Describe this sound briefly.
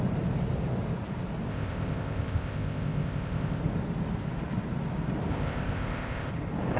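Thunderstorm: steady rain under a low rumble of thunder.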